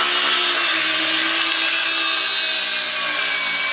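Festool HKC 55 18-volt cordless circular saw running on its guide rail, its blade cutting across a pine board. The motor's steady whine sags slightly in pitch under the load of the cut and climbs back near the end as the blade clears the board.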